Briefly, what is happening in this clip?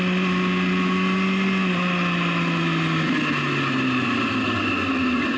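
Sport motorcycle engine heard from the rider's seat over wind rush.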